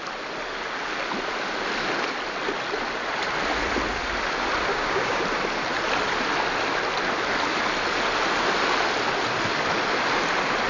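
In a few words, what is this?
lake waves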